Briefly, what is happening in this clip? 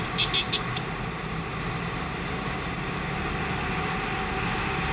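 A TVS Apache RTR 180's single-cylinder four-stroke engine running while the motorcycle rides along, heard through steady wind noise on the microphone.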